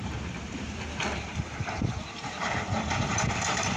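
Heavy diesel engines idling and running, a steady low rumble with irregular knocks. Hissy bursts of noise come about a second in and again near the end.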